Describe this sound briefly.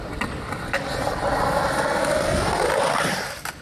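Skateboard wheels rolling on concrete: a rumble with a whir that sweeps up and down in pitch as the board rides through the transitions.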